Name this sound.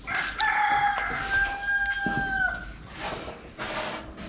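rooster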